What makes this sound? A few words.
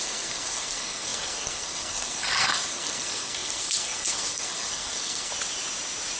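gorilla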